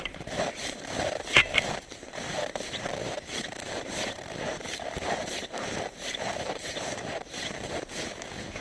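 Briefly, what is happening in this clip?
Footsteps of two people crunching through deep snow, a steady walking rhythm of crunchy steps.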